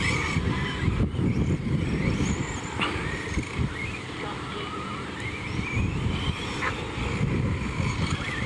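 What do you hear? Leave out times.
Electric motor of a Tekno RC short course truck, whining up and down in pitch as the throttle is worked through the dirt track's jumps and turns, over a steady low rumble.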